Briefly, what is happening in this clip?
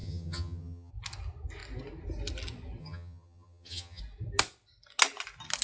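Scattered small clicks and taps, irregular, over a steady low rumble.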